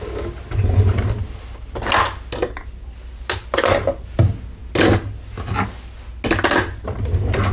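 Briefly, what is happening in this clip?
Kitchen clatter.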